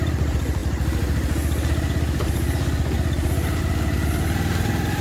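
Bajaj Pulsar 220F's single-cylinder engine running steadily as the motorcycle rides along a dirt trail.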